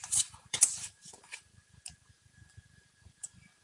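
Flashcards being handled and swapped by hand: a brief rustle and then a sharp tap within the first second, followed by a few faint clicks, all quiet.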